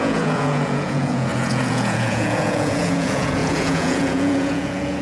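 Several super truck race engines running hard around the oval, their overlapping engine notes rising and falling as the trucks race past.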